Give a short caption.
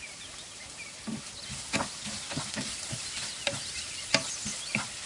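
Vegetable and chicken filling sizzling quietly in a nonstick frying pan.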